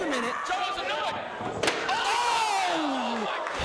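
A sharp slam about two seconds in, a folding chair striking a wrestler, with the crowd's long falling shouts around it.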